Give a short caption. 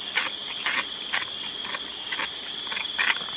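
Night insect chorus: a steady high trill with a faster, pulsing buzz above it, continuous throughout.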